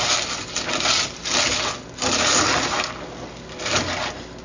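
Cornflakes crunching and a spoon scraping a stainless steel pot while being stirred into sticky melted marshmallow, in a series of irregular strokes.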